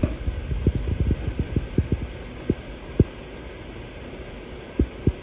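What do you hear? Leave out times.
Handling noise from a handheld phone camera carried while walking: a low rumble and irregular dull thumps.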